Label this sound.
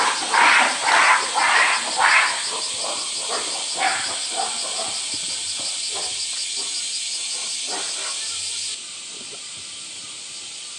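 gorilla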